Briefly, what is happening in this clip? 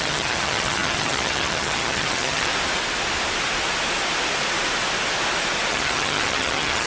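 Steady rain falling.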